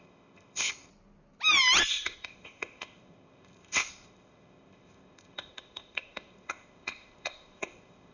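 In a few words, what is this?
parrot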